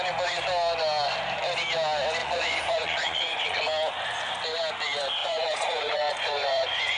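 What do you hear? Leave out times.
Talking that the recogniser caught no words from, heard thin, with little low end, as if through a small speaker or radio or at some distance.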